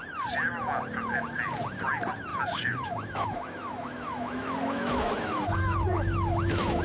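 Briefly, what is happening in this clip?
Police car siren on a fast yelp.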